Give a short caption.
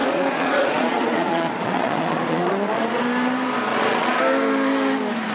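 Several four-cylinder dirt-track race cars racing as a pack. Their engines overlap, each one rising and falling in pitch as it revs up and lifts off through the bends.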